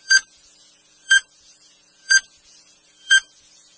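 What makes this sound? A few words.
timer beep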